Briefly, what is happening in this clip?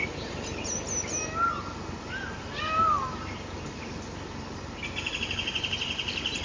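Several birds calling in forest: short chirps and trills, a few falling whistles.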